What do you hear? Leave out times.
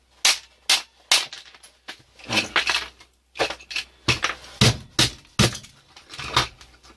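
Plastic circuit breakers and hand tools clicking and clattering on a workbench as a fuse box is taken apart. Scattered sharp knocks and clicks, with a few denser, louder runs of clatter.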